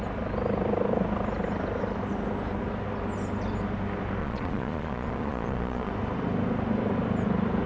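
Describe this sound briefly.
Leonardo AW139 twin-turboshaft helicopter running at takeoff power as it lifts off the runway and moves forward in a low hover: a steady sound of rotor and turbines that swells a few times.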